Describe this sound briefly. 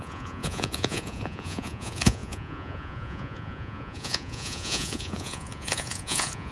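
Small plastic condiment sachets crinkling as they are handled and cut open with scissors.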